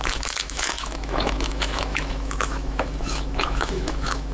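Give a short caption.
Close-miked biting and chewing of soft milk-bean sweets with almond pieces inside: a dense run of small crunches and mouth clicks.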